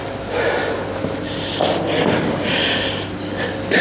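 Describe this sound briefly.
A man breathing hard after exertion.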